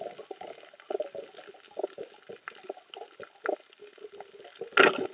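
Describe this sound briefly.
Muffled underwater handling noise: irregular gurgling bursts and scrapes, broken by several sharp clicks and knocks, as speared fish and a squid are handled on a spear shaft.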